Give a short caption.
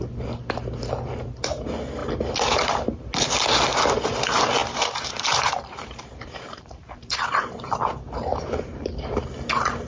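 Close-miked chewing of powdery, slushy ice.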